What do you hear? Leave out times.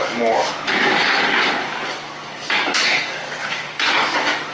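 Clatter of parts and tools being handled on a workbench.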